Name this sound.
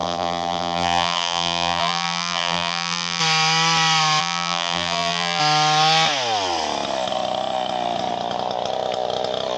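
chainsaw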